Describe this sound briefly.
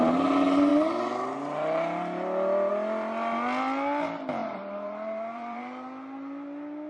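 Lamborghini Gallardo's 5.2-litre V10 accelerating hard away from the listener.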